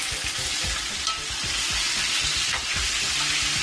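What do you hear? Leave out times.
Battered chicken wings deep-frying in hot oil in a cast-iron skillet: a steady, busy sizzle. Three sharp clicks stand out above it as metal tongs turn the wings.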